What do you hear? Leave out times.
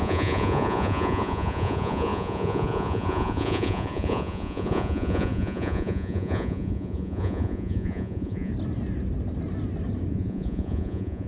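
A Bernese Oberland Railway (BOB) electric rack-railway train running past close by on the rack track, its wheels and cog drive on the rack rail making a dense clattering with repeated sharp clicks.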